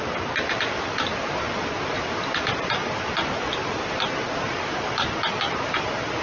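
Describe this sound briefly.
Irregular clusters of sharp little clicks from a computer mouse as the page is scrolled, over a steady hiss.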